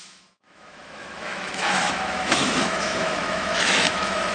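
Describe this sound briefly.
Wooden pallet runners and a large cardboard crate being handled on a concrete floor: rubbing and scraping of wood and cardboard.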